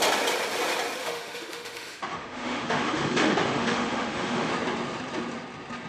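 A tower of about a hundred red plastic Solo cups collapsing after being hit by thrown ping pong balls: a long, continuous clatter of hollow plastic cups tumbling onto the floor and against each other, with a fresh surge about two and a half seconds in.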